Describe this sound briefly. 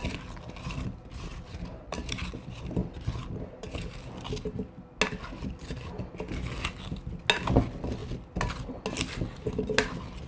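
Cut raw red potatoes being folded with herbs and seasoning in a glass mixing bowl with a plastic serving spoon: irregular clacks and scrapes of spoon and potato pieces against the glass, with a few sharper knocks.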